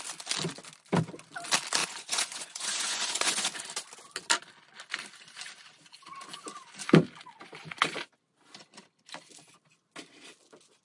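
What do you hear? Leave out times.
Crinkling, rustling and tearing of something being handled by hand, in two long spells, with a couple of sharp knocks.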